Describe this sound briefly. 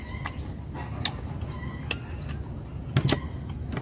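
Close-up chewing of a mouthful of raw cucumber: several crisp crunches and clicks spaced irregularly.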